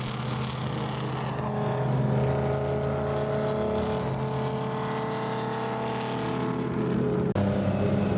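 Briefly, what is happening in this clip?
Engines of historic front-engined racing cars running hard past the track, one shot after another, with abrupt changes between cars.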